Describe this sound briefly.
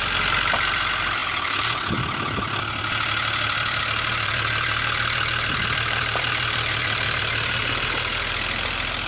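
The 1984 Iveco Z220 cab-and-chassis truck's Iveco 8060 six-cylinder diesel engine running as the truck drives across gravel.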